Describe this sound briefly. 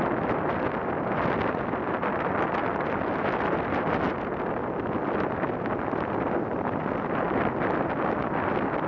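Steady rush of wind on the microphone of a moving moped, with the moped's running noise mixed in underneath.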